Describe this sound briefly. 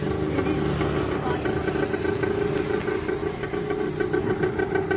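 Engine of a tuk tuk taxi running steadily under way, heard from inside its open passenger cab.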